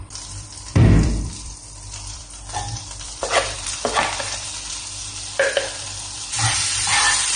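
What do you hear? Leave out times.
Chopped onion frying in a nonstick frying pan while a spatula scrapes and taps against the pan in short irregular strokes.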